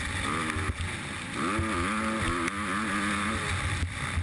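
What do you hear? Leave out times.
Motocross bike engine heard close up on board, revving up and dropping off again and again as the rider accelerates, shifts and rolls off the throttle. Gusty wind rumble on the microphone runs under the engine.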